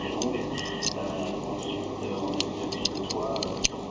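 A few irregularly spaced sharp clicks, the loudest just before the end, over background voices.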